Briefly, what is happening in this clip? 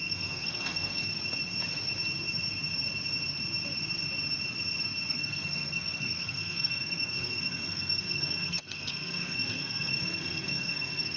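Cicadas droning.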